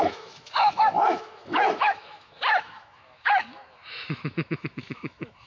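Dog barking: about six loud, sharp barks in the first three and a half seconds, followed near the end by a quick run of short, low pulses, about eight a second.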